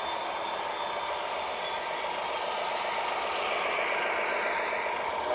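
Electric model passenger train running past close by, its wheels rattling on the metal track under a steady motor hum, slightly louder as the cars pass nearest.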